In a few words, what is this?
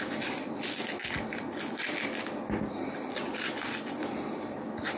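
spoon scraping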